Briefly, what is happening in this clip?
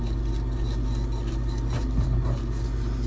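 A steady low mechanical hum, with scattered light scrapes and clicks and a few louder knocks as a hand tool works on the tub's supply pipework in the open wall.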